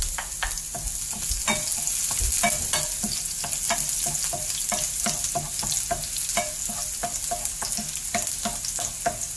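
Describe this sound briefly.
Chopped garlic sizzling in hot oil in a non-stick frying pan, with steady hissing.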